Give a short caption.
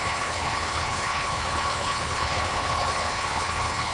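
Film projector running.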